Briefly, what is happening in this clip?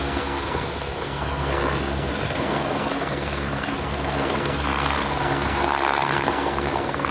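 Helicopters running at close range: a steady rotor beat under a high, thin turbine whine. One helicopter hovers low and lifts away while a twin-engine AgustaWestland AW109 turns its rotor on the pad.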